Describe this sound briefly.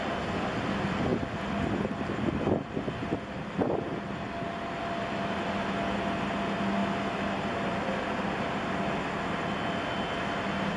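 Steady low drone of a large Evergreen B-type container ship's engines and machinery as it sails past, with a faint whine on top.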